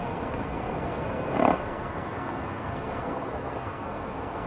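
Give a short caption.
Honda CRF250L's single-cylinder four-stroke engine under way, its pitch rising and falling as the bike accelerates and the throttle eases.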